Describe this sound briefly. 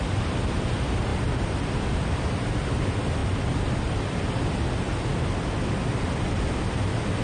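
Water rushing through the dam: a steady, even noise, heaviest at the low end.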